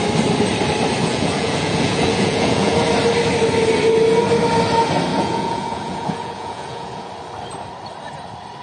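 Electric multiple unit local train coaches running past close by, with a steady whining tone over the running noise. The sound fades away from about six seconds in.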